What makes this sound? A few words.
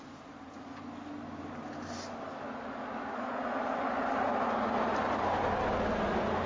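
car door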